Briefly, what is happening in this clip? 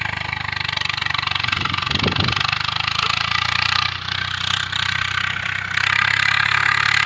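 A steady low engine hum, with a hiss that swells and fades over it.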